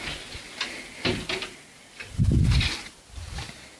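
Handling noise of a phone camera carried while walking: a few faint clicks, then a short low rumble about two and a half seconds in.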